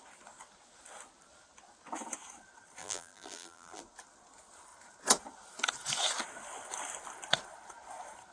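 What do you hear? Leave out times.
Rustling and irregular sharp knocks of clothing and gear rubbing against a chest-worn body camera inside a police car, over a steady background noise.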